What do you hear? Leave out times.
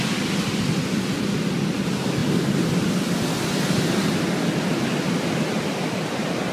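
Ocean surf: waves breaking and washing up the sand.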